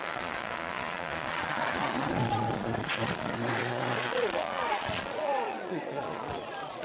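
Rally car engine running at high revs as the car goes by at speed, with a rush of tyre and road noise. From about four and a half seconds in, spectators shout excitedly.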